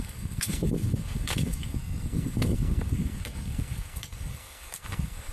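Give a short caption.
Wood campfire crackling.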